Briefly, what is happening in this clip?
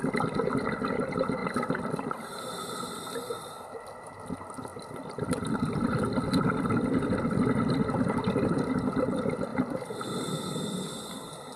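Scuba diver breathing through a regulator.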